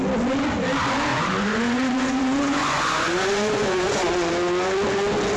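Shortcar racing car's engine revving hard under throttle, its pitch rising and falling as it drives the course, with bursts of tyre squeal about a second and three seconds in.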